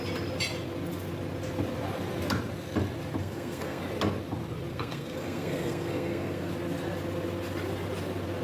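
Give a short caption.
A steady mechanical hum.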